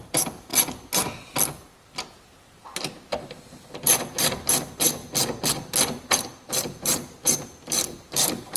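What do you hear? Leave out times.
Hand socket ratchet clicking as it tightens the screw that holds a mud flap.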